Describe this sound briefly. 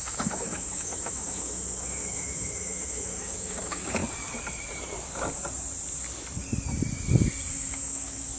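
Steady high-pitched drone of insects calling in summer heat, swelling and easing slowly. A few scattered knocks sound over it.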